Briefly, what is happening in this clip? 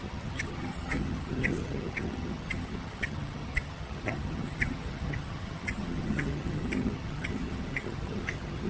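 Footsteps of a person walking on pavement.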